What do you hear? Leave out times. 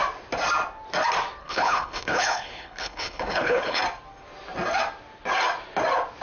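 Fine-tooth hand file rasping across the cut end of a small metal bar held in a vise, taking off the sharp edges.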